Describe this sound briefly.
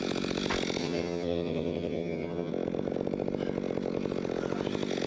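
Chainsaw high in a fir tree, running steadily.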